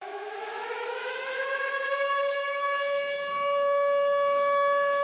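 Air-raid siren winding up. It starts about a quarter second in, rises in pitch over the first two seconds, then holds one steady tone that grows louder.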